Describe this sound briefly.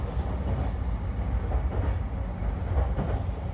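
Tokaido Line electric commuter train running, heard from inside the carriage.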